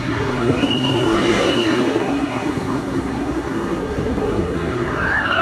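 Inverted roller coaster train running along the track overhead, a steady rumble, with riders screaming: one drawn-out scream about half a second in and several falling screams together near the end.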